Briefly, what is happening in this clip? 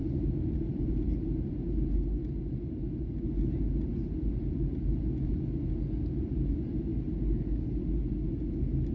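Steady low rumble inside the passenger cabin of a Boeing 737-800 in flight during its descent, from the CFM56-7B engines and the airflow over the fuselage, heard from a window seat.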